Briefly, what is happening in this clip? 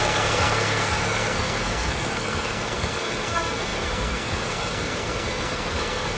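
Fiat Brava's 1.6-litre four-cylinder petrol engine (182B6000) idling steadily.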